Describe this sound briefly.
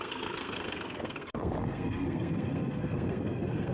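Kubota MU4501 tractor's four-cylinder diesel engine running as the mired 4WD tractor works in canal mud.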